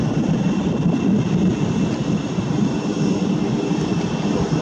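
Jet engines of an Airbus A320-family airliner running as it rolls along the runway: a steady rumble with a faint, even high whine above it.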